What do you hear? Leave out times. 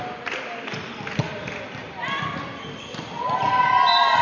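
Indoor volleyball play in a large sports hall: players' voices calling over repeated thuds of the volleyball bouncing and being struck.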